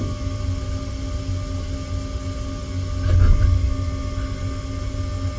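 CNC machining center running: a steady low hum with a faint steady whine from the spindle and axis drives, swelling briefly about three and a half seconds in.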